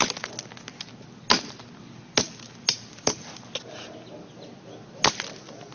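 Hammer blows striking a frozen can of diet root beer: seven sharp, irregularly spaced strikes, with fainter clicks and crackles between them.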